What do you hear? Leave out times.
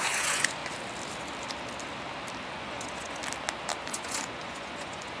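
Fabric being handled while velcro is sewn onto it by hand: faint rustling and small clicks over a steady background hiss.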